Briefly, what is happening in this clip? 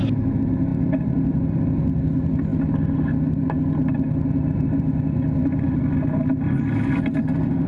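T-72 tank's V12 diesel engine running with a steady, even drone, heard from a camera mounted on the tank's hull as it moves forward.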